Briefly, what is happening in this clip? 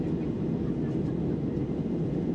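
Steady low rumble of engine and airflow noise inside the cabin of an Airbus A321-200 in flight, with a couple of faint clicks.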